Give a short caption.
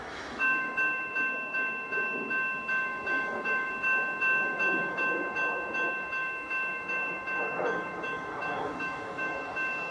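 A diesel locomotive approaching with a low rumble.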